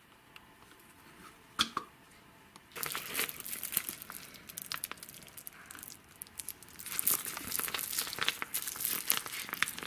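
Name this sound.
plastic packet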